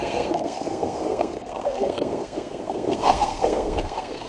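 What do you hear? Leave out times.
Water sloshing and gurgling against a float tube as it is moved through the lake, uneven and continuous, with some wind rumble on the microphone in the later part.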